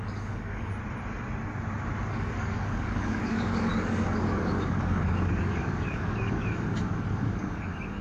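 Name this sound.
road traffic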